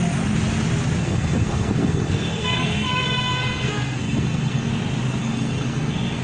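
Street traffic with a vehicle engine running steadily. A vehicle horn honks in a run of short toots from about two and a half to four seconds in, and brief high tones sound again near the end.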